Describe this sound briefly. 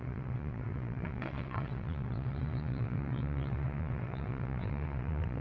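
Outdoor backyard ambience: a steady low mechanical hum.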